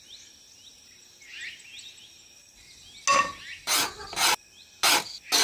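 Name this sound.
tinder rubbing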